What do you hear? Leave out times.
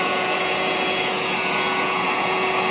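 Electric air pump switched on.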